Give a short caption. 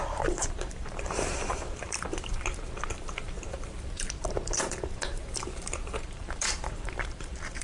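Close-miked mukbang eating sounds: biting and chewing of spicy braised beef feet, a dense run of irregular wet clicks and crunches.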